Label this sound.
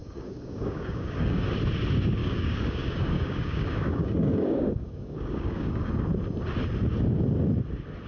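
wind noise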